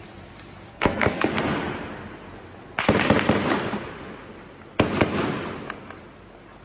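Three bursts of sharp bangs, about two seconds apart, each a quick cluster of several cracks that echo and fade over about a second.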